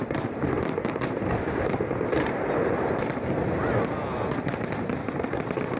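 Fireworks display: aerial shells bursting in a dense, continuous run of bangs and crackles, several reports a second, busiest about four and a half seconds in.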